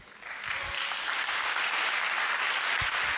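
Audience applauding steadily, the clapping starting about half a second in.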